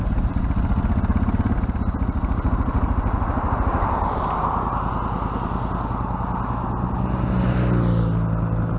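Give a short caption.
Motorcycle engine idling steadily, with an even pulse.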